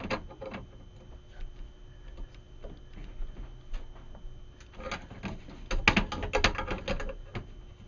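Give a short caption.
Channel-lock pliers clicking and scraping on brass supply-line fittings as a water hammer arrestor is tightened onto a washing-machine valve.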